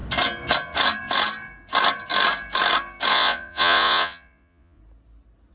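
Cordless impact wrench hammering on a rust-seized exhaust flange bolt in about nine short trigger bursts, the last one longer, stopping about four seconds in. The bolt does not budge.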